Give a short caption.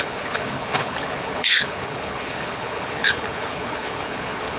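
Spoons and forks scraping and clinking on metal plates as two people eat. There are half a dozen short scrapes.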